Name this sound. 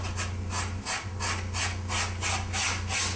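hand rubbing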